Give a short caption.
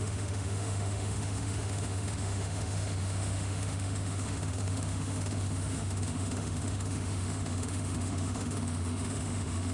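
Two bracket drag cars. Their engines rev as a burnout ends.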